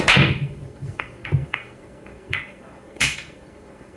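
Pool break shot: a loud clatter as the cue ball smashes into the racked billiard balls, followed by about six separate sharp clicks over the next three seconds as the scattered balls knock into one another.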